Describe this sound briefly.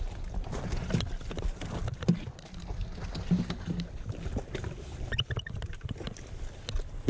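Water sloshing in a plastic five-gallon bucket holding live trout as it is carried, over a steady low rumble with scattered handling knocks.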